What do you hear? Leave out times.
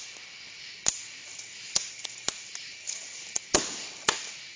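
Bonfire of dry bamboo canes and brush crackling, with frequent sharp pops and several loud bangs as the bamboo bursts in the heat.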